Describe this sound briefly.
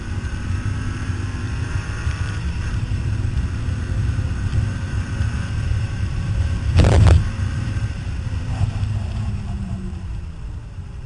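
Car engine at track speed, its pitch climbing through the gears and dropping as the car slows for a corner, over heavy wind and road noise.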